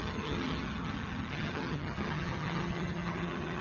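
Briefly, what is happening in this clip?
Honda Civic 1.4 four-cylinder engine under hard acceleration.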